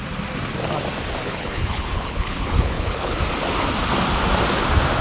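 Wind buffeting the microphone over the steady wash of waves, with a surge of hiss building about three seconds in and easing near the end.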